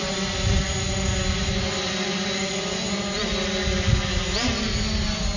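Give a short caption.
Hubsan Zino quadcopter's propellers humming steadily in flight.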